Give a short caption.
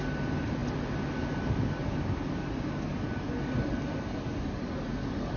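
GWR Class 800 bi-mode train standing at the platform with its underfloor diesel engines running: a steady low rumble.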